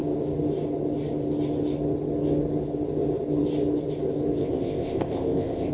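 Steady low hum with a constant background noise, and faint scattered light ticks.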